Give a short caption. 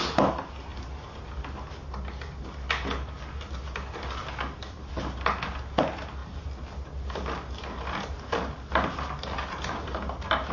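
Rawhide lacing being unwound from the back of a hand-made frame drum: irregular scraping and rustling as the stiff hide thongs are pulled loose, with a few sharp clicks.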